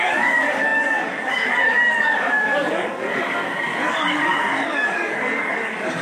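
Roosters crowing again and again, several long calls overlapping one another, over the chatter of a crowd of men.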